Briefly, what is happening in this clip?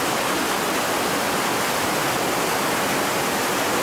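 Loud, steady rush of whitewater rapids.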